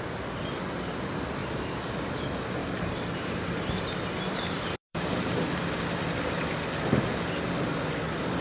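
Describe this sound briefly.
Off-road SUV engine running at low revs as the vehicle crawls up a rocky track, faint under a steady hiss, getting louder as it comes closer.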